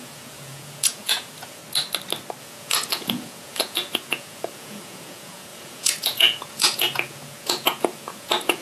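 Bat echolocation calls made audible by an Echo Meter Touch 2 bat detector: sharp, dry clicks in quick irregular clusters of several a second, with a short lull midway and the loudest clicks after it.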